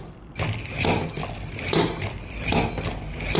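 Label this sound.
toy hammer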